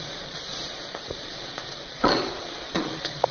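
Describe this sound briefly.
Stuffed paratha roasting on a hot iron tawa with a faint sizzle.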